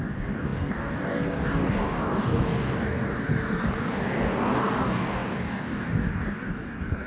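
A vehicle passing by: its noise swells, peaks about halfway through and fades away, over a rough wind rumble on the microphone.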